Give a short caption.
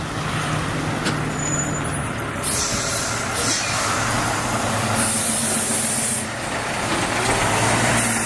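International semi tractor's diesel engine pulling a trailer away and accelerating.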